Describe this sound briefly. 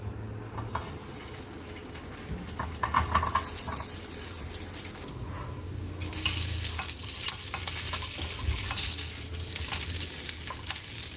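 Rice-cake sticks sizzling in hot oil in a small square frying pan.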